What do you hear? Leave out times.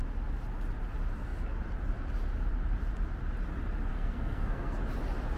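Steady city street traffic: cars and other vehicles running past with a constant low rumble.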